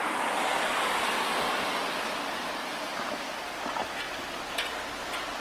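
Steady road and wind noise of a car driving slowly, heard from inside the car, with a light click right at the start and another faint one about four and a half seconds in.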